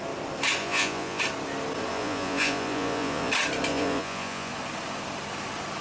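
Several sharp clacks over a faint tone that steps up and down, then, about three and a half seconds in, only a steady even whir like an electric fan running.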